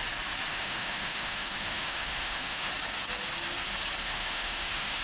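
Garden hose trigger spray nozzle spraying water onto a pot of loose potting mix: a steady hiss of spray with water pattering on the soil.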